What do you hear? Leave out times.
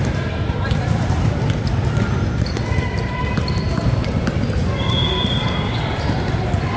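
A basketball being dribbled on a hardwood gym floor during a game.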